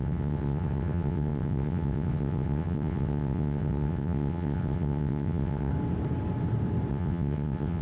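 Cabin noise inside a Boeing 787-9 with its flaps down on approach: the steady, low roar of the Rolls-Royce Trent 1000 engines and the air rushing past, with a thin steady whine over it.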